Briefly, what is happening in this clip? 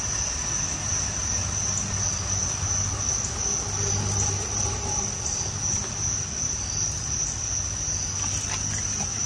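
Crickets trilling in a steady, high, pulsing chirr, over a low steady rumble.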